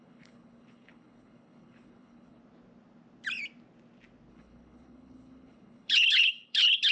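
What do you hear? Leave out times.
Pet budgerigar calling: a few soft chirps.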